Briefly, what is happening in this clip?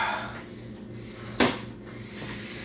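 Handling noises at a table.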